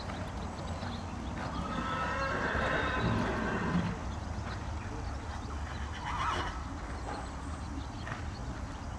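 A horse whinnies in one long call, about two seconds in, over the hoofbeats of a horse cantering on an arena's sand.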